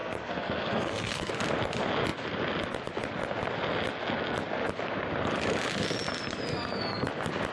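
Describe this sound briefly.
Many fireworks going off at once: a dense, unbroken crackle of bangs and rocket bursts overlapping one another.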